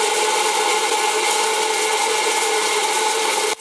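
Presto PopLite hot-air popcorn popper running: its fan blows a steady, noisy whir with a hum under it, heating the kernels before any start to pop. The sound drops out for a moment near the end.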